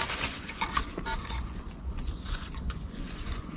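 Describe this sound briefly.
Dry forest leaf litter rustling and crackling under feet and the detector coil.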